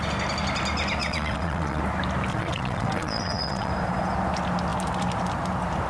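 Steady outdoor background noise with small birds calling: a quick series of high chirps about half a second in and a thin high whistle midway, with faint scattered clicks.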